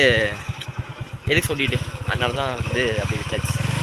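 A man talking, over a steady low rumble with an even pulse.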